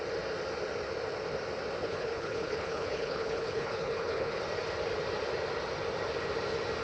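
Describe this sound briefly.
CFR class 060-EA electric locomotive running slowly, its cooling blowers and traction motors giving a steady whirring drone that grows gradually louder as it draws near.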